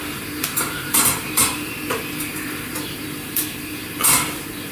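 Soft copper wire and steel nails clicking and tapping against each other as the wire is wound tightly around the bundled nails. Light, irregular clicks, about six of them, the loudest about four seconds in.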